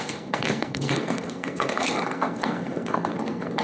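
A puppy biting and chewing on a small terracotta flower pot, its teeth knocking and scraping on the clay in a run of uneven clicks.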